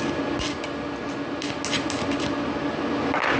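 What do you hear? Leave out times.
Stick-welding arc with a 4 mm electrode on an EG 250A-DC inverter welder set to 80 amps, crackling in short broken bursts of sharp clicks with pauses between them: the current is too low for that rod to hold a steady arc. A steady machine hum runs underneath.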